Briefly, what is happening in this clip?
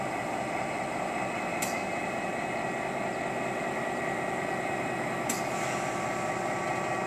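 Diesel locomotive rolling slowly through a crossing, its engine running steadily.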